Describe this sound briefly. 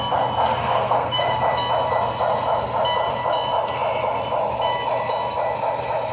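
Steam exhaust chuffs from the sound system of an HO-scale Broadway Limited Southern 610 model steam locomotive, in a quick even rhythm over a steady low hum.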